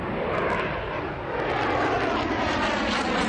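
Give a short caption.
Aircraft engine noise from a plane flying past, with a steady rumble and a pattern of pitches sliding downward as it goes by.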